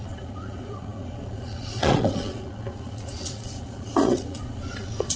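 Two sharp knocks of kitchenware, about two seconds apart, each ringing briefly, over a steady low hum.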